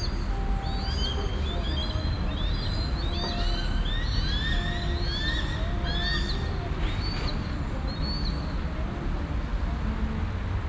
cologne, rheinauufer, at the malakow tower
sonntäglicher kaffeebetrieb, seevögel und der verkehr der rheinuferstrasse
soundmap nrw: social ambiences/ listen to the people - in & outdoor nearfield recordings